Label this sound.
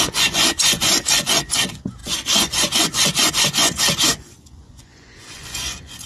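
bow saw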